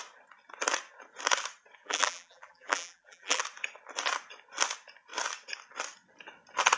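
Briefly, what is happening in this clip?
Close-miked chewing of hard ice chips coated in matcha powder.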